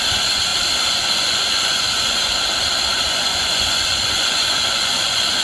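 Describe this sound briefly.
Steam hissing loudly and steadily as it blows out around the cylinder of an 1890s Atlas automatic steam engine, with faint, uneven low thumping from the engine underneath.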